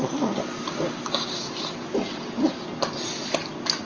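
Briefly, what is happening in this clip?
A pug biting and chewing watermelon, with irregular crunching bites.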